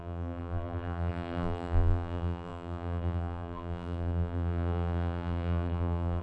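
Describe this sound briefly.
Riding noise of a Honda SH350i scooter moving through city traffic: a steady rush of wind and road noise over the engine.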